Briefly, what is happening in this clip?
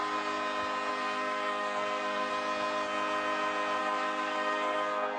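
Ice hockey arena goal horn blowing one long, steady blast over a cheering crowd, signalling a home-team goal.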